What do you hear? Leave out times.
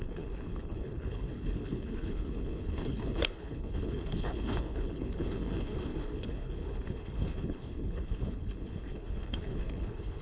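Mountain bike riding a dirt singletrack, heard from a camera on the bike: a loud, steady low rumble of wind buffeting the microphone and tyres rolling on dirt, with scattered sharp clicks and rattles from the bike over bumps.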